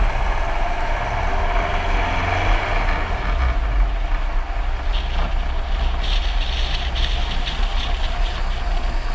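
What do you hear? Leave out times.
Wind buffeting the microphone over steady road and tyre rumble from a follow car coasting downhill behind a skateboarder.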